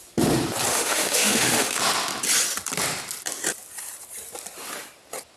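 Cardboard shipping box being opened by hand. It starts suddenly about half a second in as the flaps are pulled open, then dense rustling and crinkling of cardboard and contents for a couple of seconds, thinning to a few scattered taps and rustles.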